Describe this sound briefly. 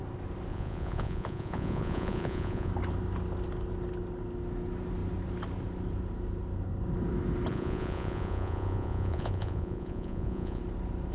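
A small fishing boat's motor running steadily while trolling.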